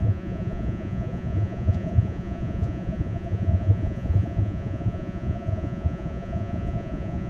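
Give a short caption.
Cabin noise inside a Boeing 787-9 during its climb after takeoff: the steady low rumble of its GEnx-1B turbofan engines and airflow, heard from a seat beside the engine, with a steady whining tone over it.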